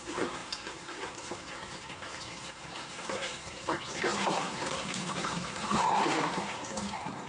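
Water running from a tap into a sink while hands are washed under it, with splashing and small clicks, and a bump near the end.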